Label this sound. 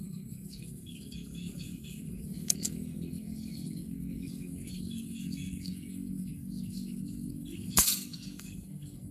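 air rifle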